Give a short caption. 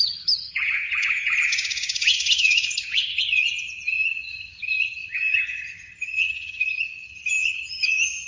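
Several songbirds singing and chirping together, with high-pitched overlapping phrases and trills.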